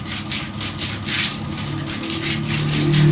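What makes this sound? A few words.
massage rubbing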